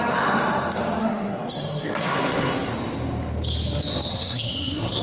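Badminton rally: rackets strike the shuttlecock with sharp smacks, and shoes squeal in short bursts on the court floor, several times.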